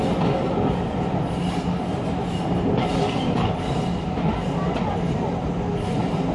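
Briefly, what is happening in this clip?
Heritage railway carriage running along the track, heard from inside.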